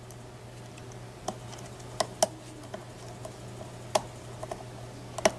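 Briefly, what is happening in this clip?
Lock pick and tension tool working the pins of a Mako M2 small-format interchangeable core: irregular sharp metallic clicks, a dozen or more spread unevenly, as the pins are picked toward the operating shear line.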